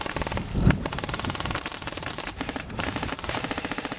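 Airsoft electric guns firing on full auto: a fast, even rattle of shots, broken by short pauses between bursts, with a low thump about a second in.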